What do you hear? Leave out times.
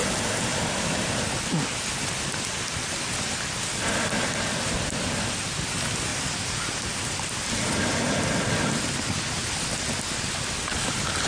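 Wood fire crackling in a stone-and-clay stove: a steady hiss with frequent small pops and snaps.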